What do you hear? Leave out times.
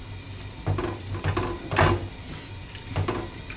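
Wooden spoon stirring broccoli and potatoes in water in a stainless steel pot.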